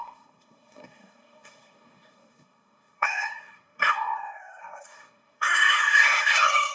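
French bulldog howling: a short call about three seconds in, a second call that falls in pitch, then a long wavering howl near the end.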